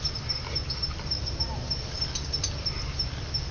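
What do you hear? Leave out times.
Woodland ambience.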